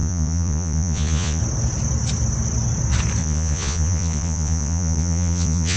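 Steady high-pitched chirring of insects, with a low rumble on the microphone and a few short crackles.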